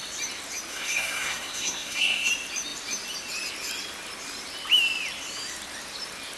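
Tropical forest birds calling over a steady hiss. One loud call, a quick upward leap held briefly and then dropping, comes three times about two and a half seconds apart, with other sliding calls and many short high chirps in between.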